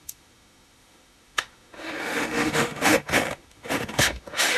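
A click, then from about two seconds in several scraping strokes of a Shwoopy 12x12 sliding-blade paper cutter, its blade running along the rail as it trims the card.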